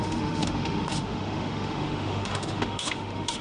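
Metal spoon clinking and scraping against a stainless steel saucepan as rice with chicken blood is stirred, a dozen or so scattered sharp taps over a steady low hum.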